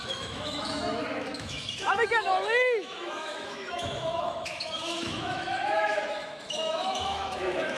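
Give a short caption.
Basketball bouncing and players' indistinct shouts during a game, echoing in a large sports hall.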